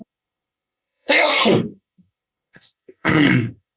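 A man coughing twice, about two seconds apart, each cough about half a second long.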